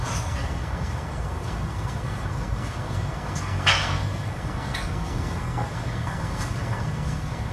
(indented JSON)
{
  "title": "Schonbrunn, kitchen under birdhouse, Vienna",
  "date": "2011-08-18 14:48:00",
  "description": "kitchen sounds under an exotic bird house",
  "latitude": "48.18",
  "longitude": "16.30",
  "altitude": "197",
  "timezone": "Europe/Vienna"
}